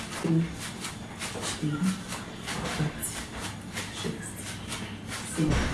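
Quick rustling and swishing of clothing and wrist weights from fast, repeated arm movements in a seated cardio exercise, with short voiced exhales about every second and a louder burst near the end.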